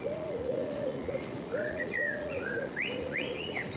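A pigeon cooing in a run of repeated low notes, with small birds chirping higher above it through the middle.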